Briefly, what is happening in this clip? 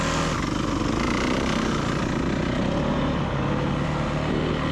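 Dirt bike engine revving up and down while being ridden, its pitch rising and falling again and again with the throttle and gear changes.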